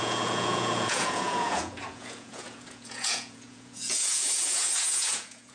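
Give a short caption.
Vertical milling machine cutting a metal part, the spindle and cutter running loud and steady.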